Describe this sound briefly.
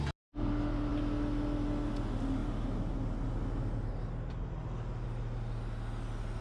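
Diesel engine of a crane truck running steadily at a constant speed.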